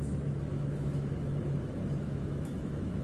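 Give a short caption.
A steady low mechanical hum and rumble, with a couple of faint clicks.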